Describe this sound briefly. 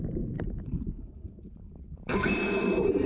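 Underwater sound: a low watery rumble with small clicks.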